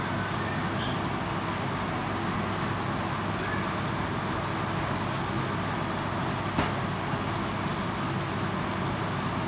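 Steady low background hum with no clear source, broken by one faint click about six and a half seconds in.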